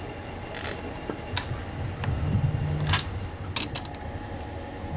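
Handling noises as a cylinder head is lowered onto the engine block over a sheet of pressure-sensitive film: a brief paper rustle and several sharp clicks of metal meeting metal, the loudest just past three seconds in, with a short low hum in the middle.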